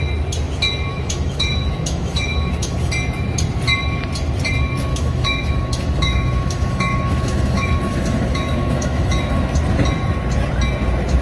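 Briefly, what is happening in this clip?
Metra commuter train of bi-level cars rolling past with a steady low rumble.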